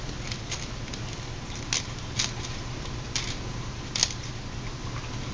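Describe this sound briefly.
Irregular light clicks and ticks, sometimes several in quick succession, over a steady low hum.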